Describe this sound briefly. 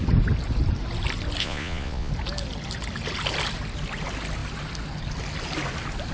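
Gusty wind rumbling on the microphone over small waves lapping in shallow water.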